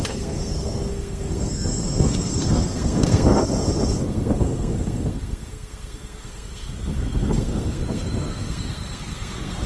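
Electric radio-controlled warbird models, an FMS F4U Corsair and an E-flite P-47, flying at a distance: their electric motors and propellers make a thin, high, steady whine that stops about halfway through, then a fainter whine that slowly falls in pitch. Under it is a heavy, gusting low rumble of wind on the microphone.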